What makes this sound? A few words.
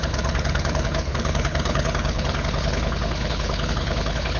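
motorcycle engine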